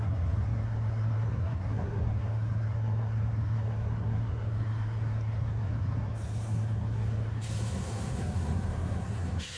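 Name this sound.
freight train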